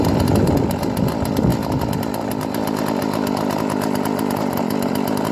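Chainsaw engine running steadily, with a fine, even pulsing. It comes with some irregular low knocking in the first couple of seconds as the cut ice block is levered in its hole.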